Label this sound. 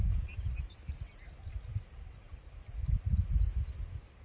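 bird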